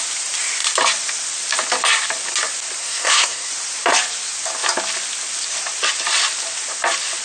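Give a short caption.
Bamboo chopsticks tossing seasoned instant noodles in a metal tray, tapping and scraping against the metal in irregular strokes, some with a brief ring.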